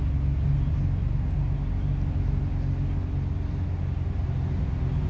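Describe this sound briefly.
Cabin sound of a LOTES city bus under way: a steady low engine drone with road rumble.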